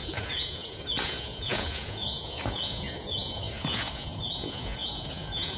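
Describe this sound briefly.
Forest insects keep up a steady high buzz.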